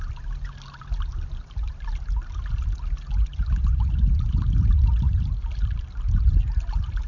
Sheridan Ave, Iowa City, IA, USA Longellow Trailhead, Ralston Creek - A Gurgling Eddy of Ralston Creek, Iow City, IA
This is a brief recording of the Ralston Creek, which cuts through Iowa City. This is near the Longfellow Trailhead off of Grant Street and Sheridan Avenues. Notice the faint sounds of hammering in the distance to the east. I recorded about a foot above the the eddy using a Tascam DR100 MKiii. This recording was captured on a crisp, Indian Summer day with a slight westerly breeze.